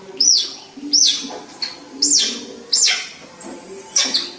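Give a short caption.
A young macaque screaming.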